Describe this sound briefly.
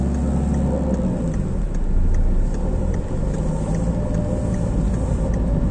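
A manual-transmission car being driven, heard from inside the cabin: a steady engine hum and road rumble whose pitch drifts gently up and down.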